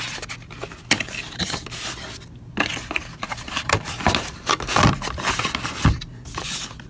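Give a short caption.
Cardboard box being handled and opened by hand: flaps rustling and scraping.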